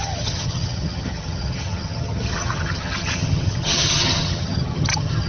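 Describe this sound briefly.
Forest ambience: a steady high-pitched insect drone over a low rumble.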